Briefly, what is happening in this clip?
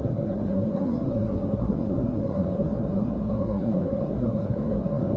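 Cabin noise inside an Embraer 190 taxiing after landing: a steady hum from its engines at taxi power and the cabin ventilation, with one clear steady pitched tone running through it.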